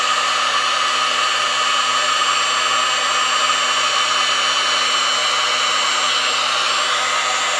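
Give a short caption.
Handheld electric heat gun running steadily, blowing hot air with a constant whine that shifts slightly in tone a few times.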